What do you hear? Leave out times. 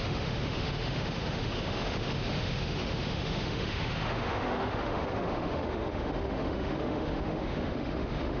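Wind rushing over an outside-mounted camera on a Citroën DS3 WRC rally car at speed.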